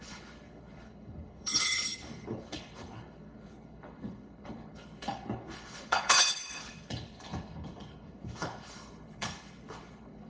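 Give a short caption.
Scattered knocks, taps and clatter of objects being handled.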